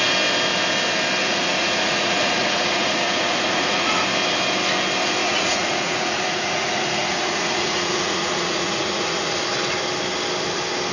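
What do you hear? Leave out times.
Apollo asphalt paver's diesel engine and machinery running steadily at close range: a loud, even drone with constant whining tones.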